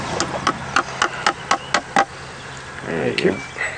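Sharp tapping, about eight quick strikes at roughly four a second that then stop, as marble eyes are tapped into the head of a chainsaw-carved wooden eagle.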